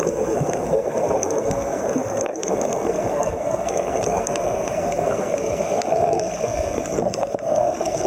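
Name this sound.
water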